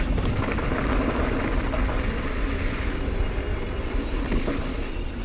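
Wind rushing over the camera microphone and mountain-bike tyres rumbling over dirt singletrack at speed, with a few sharp knocks as the bike hits bumps.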